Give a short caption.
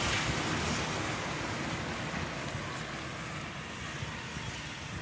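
Wind buffeting the phone's microphone, a steady rushing noise heavy in the low end, over road traffic on the bridge.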